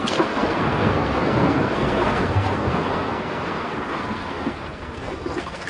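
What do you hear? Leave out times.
Wind noise on a GoPro microphone over the wash of sea water, with a few short sharp clicks.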